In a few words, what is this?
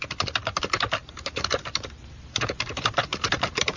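computer keyboard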